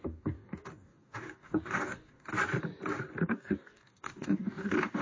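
Dirty water sloshing in the tank of a small carpet-cleaning wet vacuum as it is handled, with irregular scrapes and knocks of the plastic unit.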